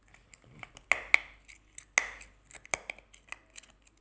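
Candy necklace beads cracking and crunching between teeth in a series of sharp clicks, the loudest about one and two seconds in.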